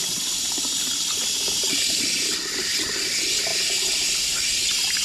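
Tap water running from an outdoor faucet's hose-splitter valve into the plastic tank of an electric toy water gun: a steady rush that stops shortly before the end, followed by a few low knocks.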